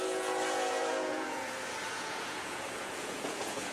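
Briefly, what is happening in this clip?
Diesel locomotive horn sounding a chord.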